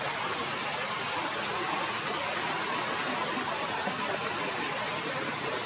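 Steady rushing background noise, even and unbroken, with no monkey calls.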